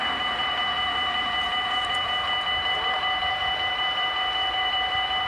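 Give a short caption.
The two bells of a Dutch automatic level crossing ringing steadily with a fast, even ding while the barriers come down, warning that a train is approaching.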